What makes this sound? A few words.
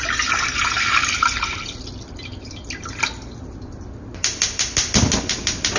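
gas stove igniter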